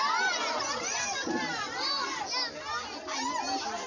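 Crowd of young people shouting and shrieking over one another, many high voices at once, as they scramble to catch thrown saweran coins.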